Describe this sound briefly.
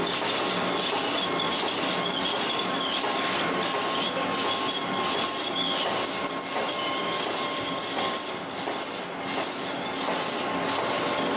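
TM382D envelope film-sticking machine running, a steady mechanical clatter of its feeder and rollers with rapid ticking and faint high whines that come and go.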